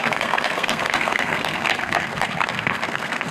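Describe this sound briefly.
Crowd applauding, with one person's sharp, distinct claps close to the microphone standing out over the massed clapping.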